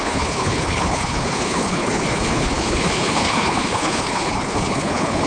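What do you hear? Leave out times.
Sea waves breaking over reef rocks, with surf washing in around them: a steady, loud rush of water.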